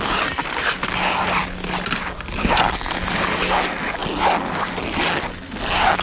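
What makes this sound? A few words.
footsteps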